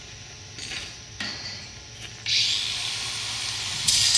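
A few light clicks, then a sudden steady hiss starting about halfway through, which grows louder near the end.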